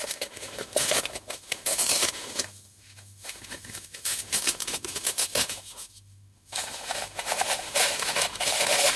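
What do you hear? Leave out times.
Foil peel-off seal being torn back from the rim of a crisp canister, crackling and tearing in short bursts with a few sharp clicks.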